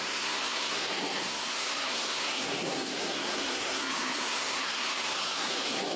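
Pressure washer jet spraying water onto a fabric car seat: a loud, steady hiss of spray with the machine's steady hum underneath.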